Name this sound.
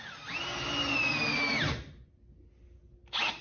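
cordless drill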